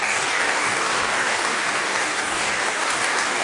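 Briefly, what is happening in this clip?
Large theatre audience applauding steadily, dense clapping that holds an even level throughout.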